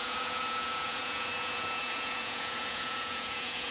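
Electric angle grinder running steadily with a constant whine, grinding out old mortar joints from a brick wall for repointing.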